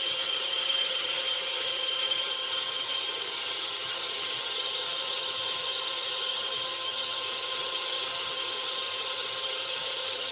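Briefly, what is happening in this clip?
Radio-controlled MiG-15 model jet's turbine running steadily at full throttle: a loud whine in several pitches over a rush of air.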